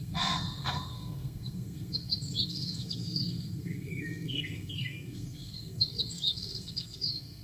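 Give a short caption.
Several songbirds singing, with many quick high chirps and trills overlapping, over a steady low background noise.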